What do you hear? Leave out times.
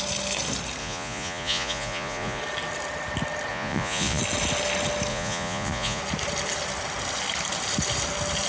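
Linde E16 electric forklift being driven on wet gravel: a steady electric-motor hum over tyre-on-gravel noise.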